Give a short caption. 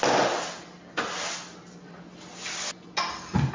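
Irregular knocks and clatters of housework, among them bar stools being shifted at a kitchen island: about eight sharp bumps.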